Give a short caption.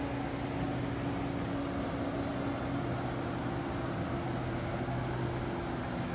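Claas Crop Tiger 40 tracked combine harvester's diesel engine running steadily with a constant hum as the machine drives slowly.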